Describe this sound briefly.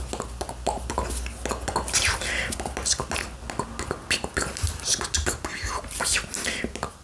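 Close-miked ASMR mouth sounds and whispering without clear words: a fast, irregular stream of clicks and breathy bursts, with hands moving and rubbing near the microphone.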